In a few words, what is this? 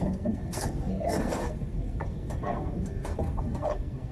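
clicks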